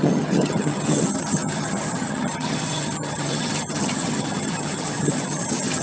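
Class 67 diesel-electric locomotive, with its two-stroke V12 diesel, running slowly into a station on curved track with its train, a low rumble under a high, steady wheel squeal that sets in about two seconds in.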